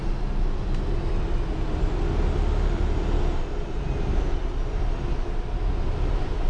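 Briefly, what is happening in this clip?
Inside a 2015 Gillig Advantage transit bus under way: a steady engine and road rumble whose pitch shifts a little as it drives.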